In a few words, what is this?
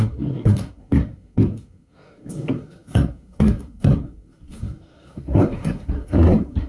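carpet tool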